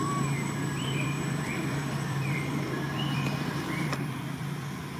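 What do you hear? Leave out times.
Outdoor ambience: a steady low hum under a thin, constant high insect whine.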